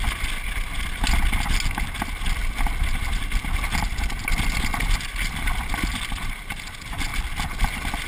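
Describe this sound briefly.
Mountain bike descending a rough dirt and gravel trail: wind buffeting the microphone, tyres rolling and crunching over the dirt, and frequent clicks and rattles from the bike over bumps.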